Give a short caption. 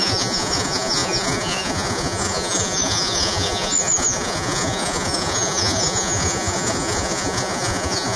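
Wild birdsong from several species: short high chirps and trilling phrases coming and going.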